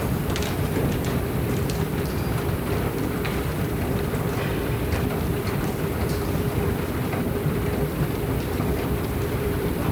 Bangkok Airport - End of the walkway (announce at Bangkok Airport)
An automatic voice announce the end of the walkway. Recorded by a Smart Headset AMBEO Sennheiser very cloe to the speaker (close to the ground).
Chang Wat Samut Prakan, Thailand, 26 September